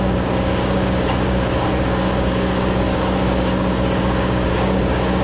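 Onan diesel generator's engine running steadily, just started and still warming up.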